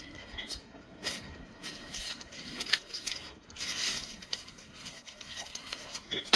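Wooden perch being fitted into a wire bird cage: irregular light scraping and clicking of wood against the cage wires, with a sharper click about six seconds in.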